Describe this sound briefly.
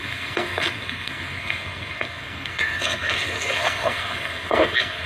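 Bottle gourd stems in mustard paste sizzling in a wok while a metal spatula stirs them.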